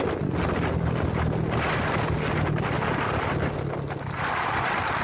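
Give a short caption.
Motorcycle engine running on the move, its note rising and falling as the speed changes, with wind rushing over the microphone.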